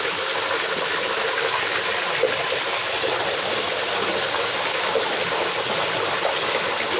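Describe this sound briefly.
Steady rush of a small waterfall, an even hiss of falling water.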